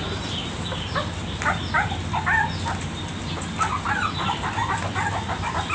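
A 16-day-old puppy whimpering in many short, high squeaky cries, starting about a second in and going on: a young pup crying because it can't find its mother.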